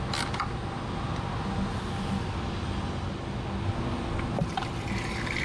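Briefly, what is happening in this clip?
Engine oil pouring in a steady stream from the Cummins diesel's oil pan drain hole into a drain pan.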